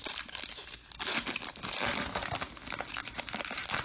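The plastic wrapper of a Topps trading-card pack being torn open and crinkled by hand, in crackling bursts that are loudest about one and two seconds in.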